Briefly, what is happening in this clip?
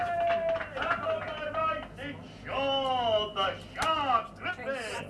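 Speech: voices talking, over a faint low steady hum.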